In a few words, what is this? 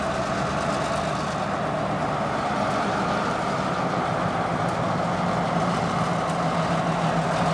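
diesel locomotive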